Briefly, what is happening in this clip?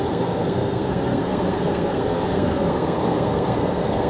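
MRT-3 light rail train running along the track, heard from inside the car: a steady, continuous rumble of wheels on rail, with faint whining tones that step up and down in pitch now and then.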